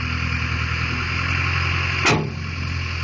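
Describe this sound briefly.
Caterpillar wheel loader's diesel engine running and revving up and down under load as it works to move an old truck that has sat stuck for decades, with several sharp metallic knocks along the way.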